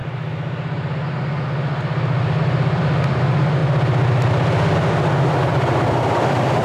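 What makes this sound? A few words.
freight train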